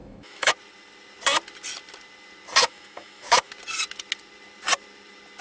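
A cordless drill/driver driving screws to hang hinges on an OSB shelf door, heard as a string of about eight short, sharp bursts.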